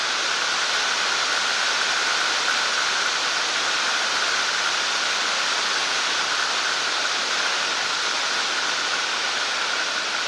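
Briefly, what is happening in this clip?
Zenair 701 light aircraft's engine and propeller running steadily in flight, heard from the cockpit mixed with heavy wind rush, with a constant high-pitched whine over the noise.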